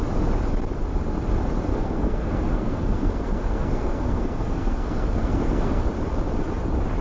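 Steady wind rush and rumble over the microphone of a KTM 390 Adventure motorcycle riding at road speed.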